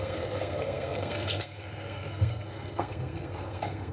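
Potatoes and lotus stem in spice masala sizzling in a pressure cooker, stirred and scraped with a metal ladle, with scattered clicks of the ladle against the pot. The sizzle drops slightly about one and a half seconds in.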